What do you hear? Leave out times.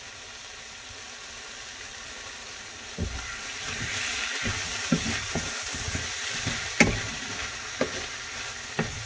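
A skillet of ground turkey, zucchini, diced tomatoes and green chilies frying on the stove.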